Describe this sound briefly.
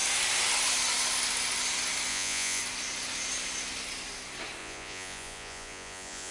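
Steady machine noise from workshop equipment.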